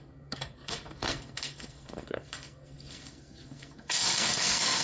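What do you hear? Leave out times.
Ninja food processor grinding oven-baked, brittle eggshells into crumbs: after a few light clicks as the motor head is seated on the jar.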